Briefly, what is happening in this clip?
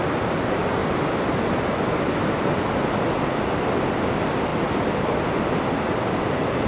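River water rushing over low rock ledges and small cascades, a loud, steady, even rush.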